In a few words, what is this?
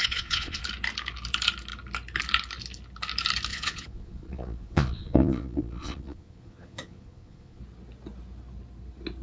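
ice in glass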